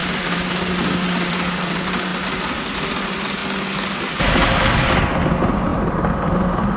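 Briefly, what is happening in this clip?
KATO N-gauge model train (683 series Thunderbird) running on layout track: a steady hissing rattle of the wheels on the rails with a faint motor hum.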